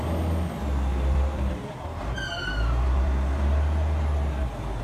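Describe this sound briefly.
Diesel engine of a large container-handler forklift running as the machine drives past, its low rumble surging louder and easing off several times.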